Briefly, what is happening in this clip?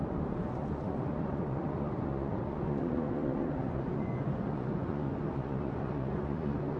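Engine and road noise inside a Porsche 911 Carrera 4S on the move: its flat-six runs steadily under a haze of tyre and wind noise, the engine note shifting a little now and then.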